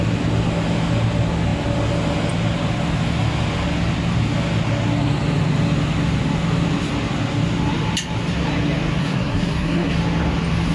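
Steady hum of running workshop machinery, with a couple of short clicks, one about eight seconds in and one near the end.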